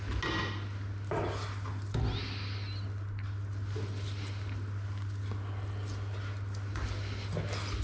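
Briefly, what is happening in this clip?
A boning knife cutting meat on a cutting board.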